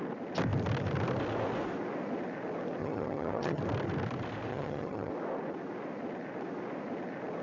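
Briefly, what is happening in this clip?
Aerial bombs exploding.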